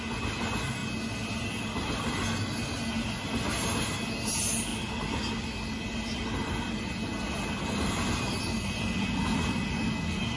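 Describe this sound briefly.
Union Pacific intermodal freight train passing: the steady rumble and rattle of its cars' wheels running over the rails.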